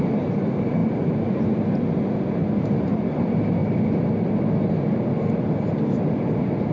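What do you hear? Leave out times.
Steady running noise inside the passenger cabin of an E2 Series Shinkansen travelling at speed: a dense, even rumble of wheels on rail and air rush, with a faint steady high tone above it.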